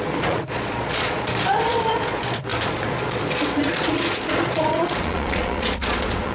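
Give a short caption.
Irregular light metallic clicks and knocks of a cake tin being drawn out of an oven on its wire rack and set down on a gas hob, with the rustle of a tea towel and a voice murmuring now and then.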